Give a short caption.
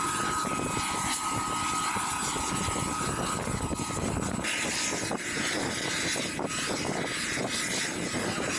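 Boeing CH-47 Chinook tandem-rotor helicopter running on the ground with its rotors turning during hot refuelling: a steady, loud running noise with a thin high whine.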